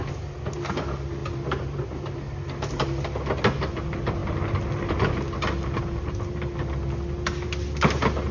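Kubota 080 mini excavator's diesel engine running steadily under work, with a steady whine over it and repeated sharp clanks and knocks of the machine working.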